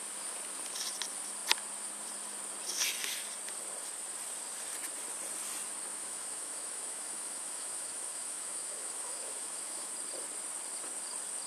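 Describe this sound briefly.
Insects chirring steadily.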